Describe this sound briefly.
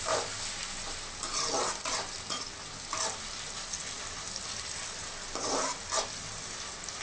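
Sliced onions sizzling as they fry in hot oil in a metal kadai, with a perforated steel ladle scraping and tapping against the pan at irregular moments as they are stirred.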